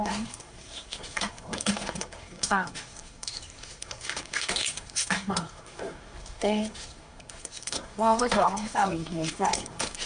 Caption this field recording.
A group of old women are digging oysters, Zoom H6 MS